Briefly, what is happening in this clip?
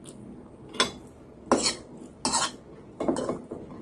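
Close-miked eating: chewing, with a metal spoon and fork clicking against a ceramic bowl and plates in irregular sharp clicks.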